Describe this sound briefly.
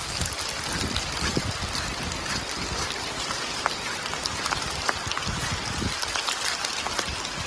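Steady rain falling in a forest, with many individual drops ticking sharply over the hiss.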